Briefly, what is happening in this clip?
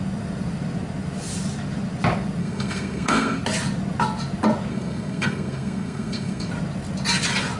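Wooden spatula stirring and tossing cooked basmati rice in a nonstick pot: soft scraping with scattered knocks of the spatula against the pot.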